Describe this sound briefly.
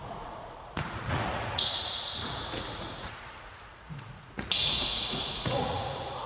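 Basketball bouncing and thudding on a hardwood court in a large empty gym, each hit echoing. The hits are irregular.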